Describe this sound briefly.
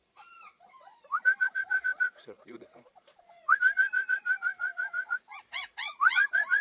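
A bird singing in repeated trilled phrases.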